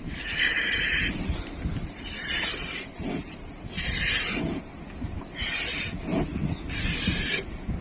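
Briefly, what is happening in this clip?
Hand-milking a cow.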